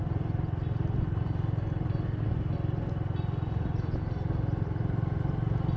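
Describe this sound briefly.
Steady rumble of riding along a road on a motorbike: engine and wind noise on the microphone, with no break or change.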